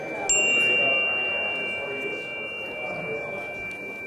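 A small struck chime rings once about half a second in, its high, pure tone holding and slowly fading over about four seconds. It is the signal that calls the room back to attention, over a fading murmur of audience conversation.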